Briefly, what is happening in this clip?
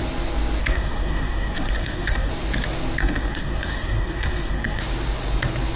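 Typing on a computer keyboard: irregular key clicks, a few at a time with short pauses, over a steady low hum.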